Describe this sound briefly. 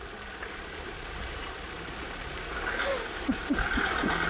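Land Rover Defender's engine running as it drives along a muddy, rutted track, fading in and growing steadily louder as it approaches.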